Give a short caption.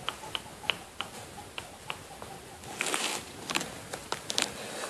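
Guinea pigs and a rabbit chewing hay.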